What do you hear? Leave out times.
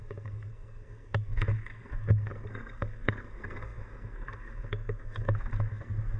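Yamaha DT175 two-stroke dirt bike being ridden, with wind buffeting the microphone and many sharp knocks from rough ground.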